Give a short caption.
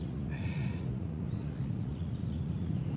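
Steady low outdoor background noise with scattered bird chirps.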